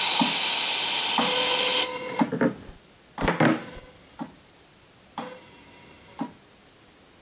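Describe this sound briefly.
Pressurised CO2 hissing out as the gas is vented from the iGulu F1 beer machine to relieve the pressure behind a foamy pour.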